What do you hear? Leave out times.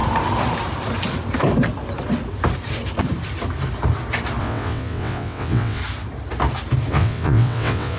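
Wooden rolling pin rolling out samsa dough on a metal-topped table: irregular knocks and clatters with rubbing strokes, over a low steady hum.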